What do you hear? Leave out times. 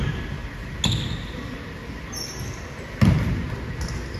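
Basketball bouncing on a hardwood gym floor, with about seven thuds echoing in the hall.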